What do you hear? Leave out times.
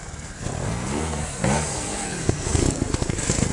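Trial motorcycle engines running at low revs, blipped up and down a few times.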